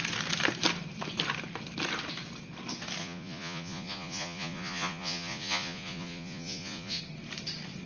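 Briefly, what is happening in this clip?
Hands crinkling and tearing open foil spice sachets and rubbing seasoning into small plucked birds in a plastic bowl: a steady run of small, irregular rustles and clicks.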